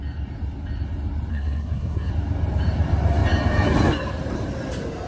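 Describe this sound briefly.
Amtrak passenger train led by a GE P42 diesel locomotive approaching and passing at speed.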